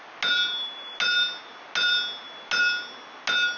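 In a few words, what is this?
hammer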